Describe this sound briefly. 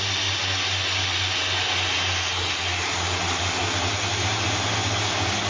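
OV-10 Bronco's Garrett T76 turboprop engine running on the ground with its propeller turning, during an engine trim run.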